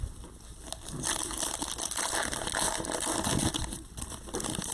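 Foil wrapper of a Panini Prizm basketball retail card pack crinkling and tearing as it is ripped open by hand, with a dense run of crackles in the middle and a short burst again near the end.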